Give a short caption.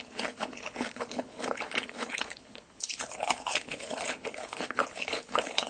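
Close-miked chewing of crispy fried cheese balls.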